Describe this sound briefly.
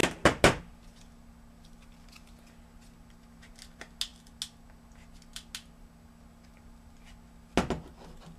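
Hard plastic clicking, snapping and creaking as a laptop battery pack's casing is pried and pulled apart to free its 18650 cells.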